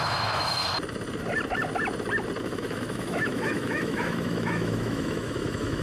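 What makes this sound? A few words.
aircraft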